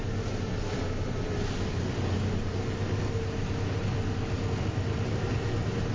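Mercedes-Benz O405 bus underway, heard from inside the cabin: a steady low engine and road drone with a steady mid-pitched whine over it.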